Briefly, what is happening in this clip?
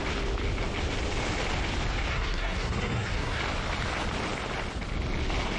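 Wind buffeting the microphone of a skier's camera on a fast downhill run, over the hiss of skis sliding on snow that swells and fades through the turns.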